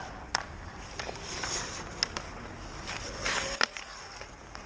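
Hockey skate blades scraping across outdoor ice, with sharp knocks of sticks striking pucks. The loudest crack comes a little before four seconds in.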